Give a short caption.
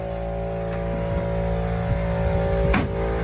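Pneumatic framing nailer firing three sharp shots.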